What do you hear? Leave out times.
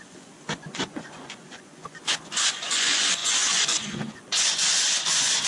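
Shop work noises.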